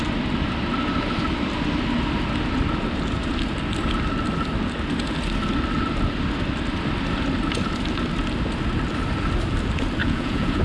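Steady wind rushing over the microphone of a camera on a moving bicycle, with the rumble of the tyres rolling on an asphalt trail. The wind gets louder near the end.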